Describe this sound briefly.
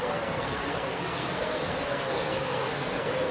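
Birds calling outdoors: low, wavering calls repeat with barely a break, with faint higher chirps above them.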